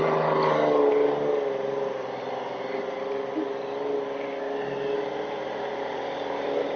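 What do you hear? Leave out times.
A vehicle engine runs steadily while driving along a rough lane.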